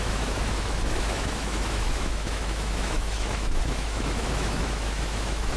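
Steady hiss of background noise with a low hum beneath it.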